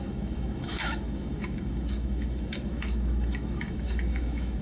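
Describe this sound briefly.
Light clicks and taps of a diecast model car being handled.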